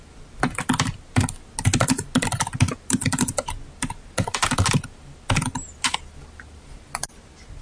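Computer keyboard being typed on in quick, irregular keystrokes, stopping about seven seconds in.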